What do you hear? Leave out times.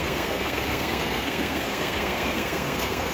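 Shallow stream running over stones, a steady rush of water.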